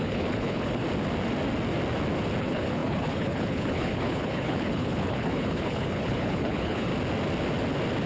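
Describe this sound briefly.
Cessna 208 Caravan's turboprop engine in flight, heard with loud rushing wind from outside under the wing.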